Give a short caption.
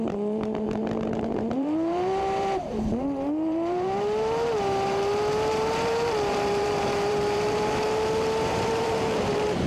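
Toyota Supra's heavily boosted, nitrous-fed 2JZ inline-six launching down a drag strip at full throttle, its pitch climbing and dropping back at each gear change.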